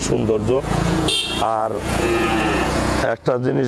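Men talking, with a loud stretch of motor-vehicle noise from about a second in until near the end, which covers the voices.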